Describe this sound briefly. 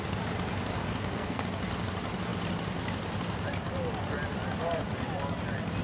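Antique farm tractors driving slowly past one after another, their engines running steadily at low speed, with a crowd talking in the background.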